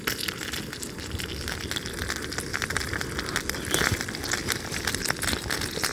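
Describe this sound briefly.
Meat braising in a pan with garlic and carrot, sizzling and crackling in a dense run of pops.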